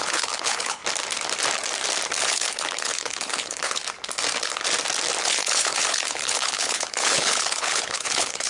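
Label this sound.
plastic bag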